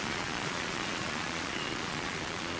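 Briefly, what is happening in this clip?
Steady field-recorded outdoor ambience: an even rushing hiss with no distinct events.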